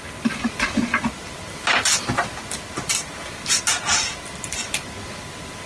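Scattered light clicks and metallic clatter of a meter's ground probe lead being clipped onto an AV receiver's metal chassis, with one sharper knock about one and a half seconds in.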